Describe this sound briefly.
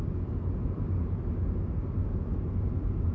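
Steady low rumble of road and engine noise heard inside a car's cabin as it drives along at an even speed.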